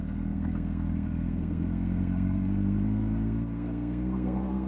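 Motorcycle engine running steadily as the bike rolls slowly along the street. The note dips slightly a little past three and a half seconds in.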